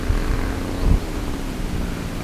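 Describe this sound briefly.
Engine of a large-scale RC Beaver model plane droning faintly and steadily as it flies low over the field.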